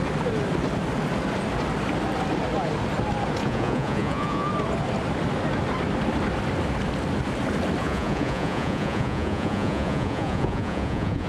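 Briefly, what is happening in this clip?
Water rushing and churning in a log flume's trough as the ride boat floats along, a steady, unbroken noise with wind buffeting the microphone.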